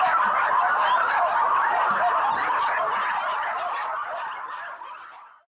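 Many kennelled dogs barking and yapping at once in a dense chorus, fading out about five and a half seconds in.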